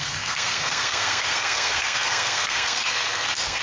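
Audience applauding: many hands clapping in a steady, dense patter.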